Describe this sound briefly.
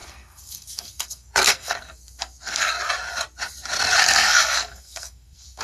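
Plastic toy gears and a paper disc being handled on a plastic drawing-machine base.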